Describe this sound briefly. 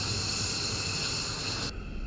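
F-15 Eagle's twin turbofan engines running at taxi power close by: a steady jet whine over a loud hiss.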